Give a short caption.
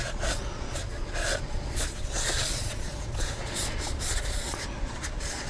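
Cloth rag wiping tung oil over a carved wooden sign in repeated, irregular rubbing strokes.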